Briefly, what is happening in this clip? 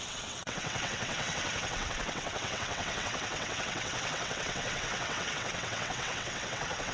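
The twin Pratt & Whitney R-1830 Twin Wasp radial engines of a Consolidated PBY Catalina amphibian running on the ground, a steady, rough drone.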